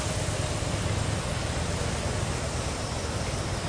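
Steady low rumble of street traffic, with no speech over it.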